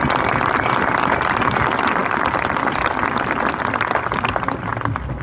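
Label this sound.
applause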